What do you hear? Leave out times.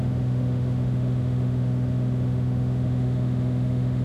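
Beechcraft Bonanza's six-cylinder piston engine and propeller running at a steady cruise setting, a constant low drone heard from inside the cabin.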